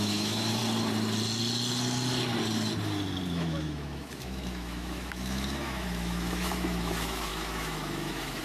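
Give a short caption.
UAZ off-roader's engine revving hard as it pushes through a swampy ford.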